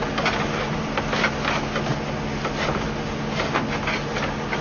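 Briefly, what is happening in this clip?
Scattered plastic clicks and knocks as a car's radiator cooling fan assembly and its shroud are worked down into their mounting brackets, over a steady low hum.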